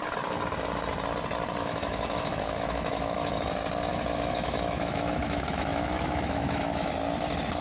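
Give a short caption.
Handheld gas-engine jackhammer running steadily as it breaks into the sidewalk for a new stop sign post.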